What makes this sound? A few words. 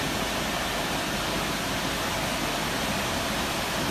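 car wash dryer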